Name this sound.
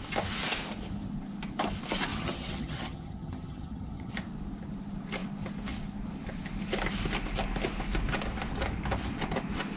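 shoe upper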